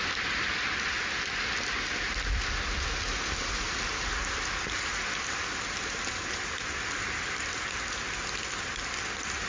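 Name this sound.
waves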